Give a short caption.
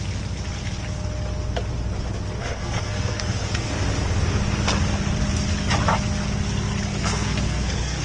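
A crab fishing boat's engine running steadily, under seawater spraying and splashing from a deck hose, with occasional sharp knocks of crab pot gear being handled.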